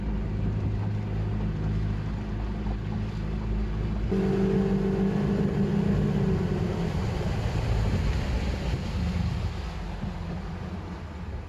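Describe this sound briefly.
Boat under way powered by a 1996 Mercury 115 HP four-cylinder two-stroke outboard, the engine running steadily with water and wind noise.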